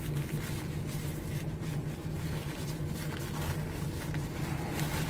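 White paper tissue rustling and crinkling as it is unwrapped by hand, in irregular crackles over a steady low hum.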